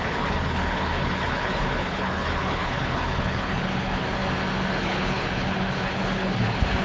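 A steady mechanical hum with a constant hiss, unchanging throughout.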